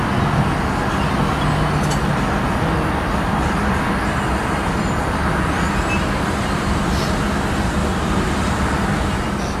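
Steady low engine rumble and hum mixed with road traffic noise. It eases briefly near the end.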